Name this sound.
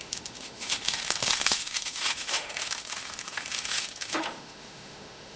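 card wrapper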